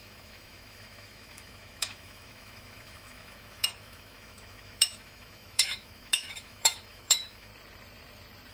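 A utensil knocking against a cooking pan about seven times, in sharp clinks that come closer together in the second half.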